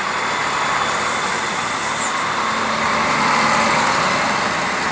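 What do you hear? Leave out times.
DB Class 650 Regio-Shuttle diesel railcar passing and pulling away along the track.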